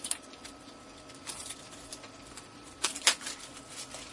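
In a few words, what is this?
clicking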